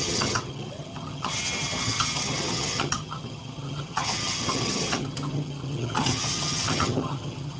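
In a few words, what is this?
toy electric motor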